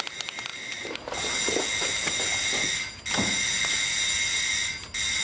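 Doorbell rung again and again: a rattling start, then a steady high ringing held for about two seconds at a time, three times in a row with brief gaps between.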